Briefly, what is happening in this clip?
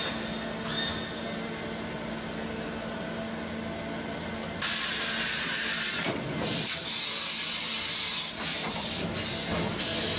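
Matsuura MAM72-25V five-axis machining centre running its automatic cycle.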